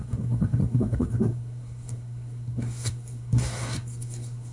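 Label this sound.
rubbing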